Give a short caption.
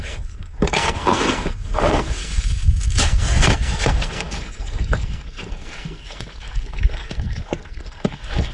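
Steel shovel scraping into dry earth and tipping scoops into a metal wheelbarrow: repeated gritty scrapes with sharp clinks and knocks of the blade.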